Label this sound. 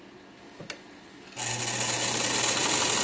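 sewing machine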